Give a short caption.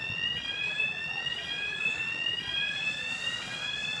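Swing bridge road-barrier warning alarm sounding a short rising tone over and over while the barriers lower across the road.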